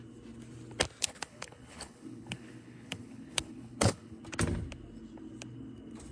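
Handling noise from a handheld camera held against a wall: a handful of sharp clicks and knocks at irregular times, the loudest about three and a half seconds in, over a steady low hum.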